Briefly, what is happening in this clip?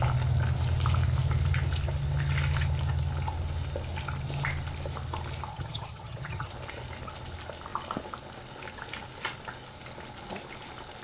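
Washed rice poured from a bowl into a pot of simmering tomato sauce.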